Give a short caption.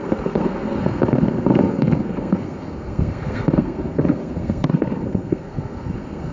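Aerial fireworks bursting in quick succession, a dense barrage of bangs and crackles over a continuous rumble.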